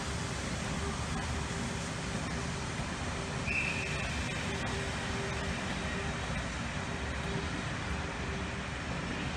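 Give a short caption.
Passenger coaches of a steam-hauled train rolling past on the rails: a steady low rumble of wheels on track.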